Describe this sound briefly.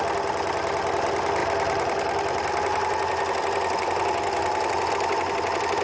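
W6 N454D overlock (serger) running as it stitches a gathering test seam on cotton, its differential feed raised.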